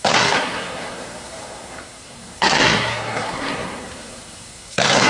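Heavy chain crashing and clattering three times, about two and a half seconds apart, as a ghost skips rope with it down a staircase. Each crash comes in suddenly and rattles away over a second or two.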